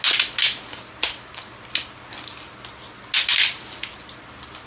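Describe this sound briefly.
Compact travel tripod being handled.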